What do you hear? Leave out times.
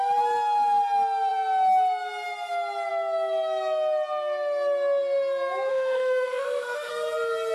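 Several outdoor warning sirens, a Thunderbolt 1000B, a Federal Signal 2001-130, a Modulator 6048 and a Model 2T, sounding a tornado-warning wail together.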